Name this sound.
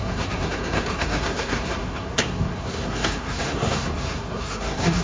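rubbing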